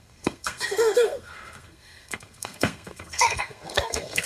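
Hollow plastic ball-pit balls clicking and clattering against each other, with a high-pitched squealing laugh about a second in and a shorter high cry near the end.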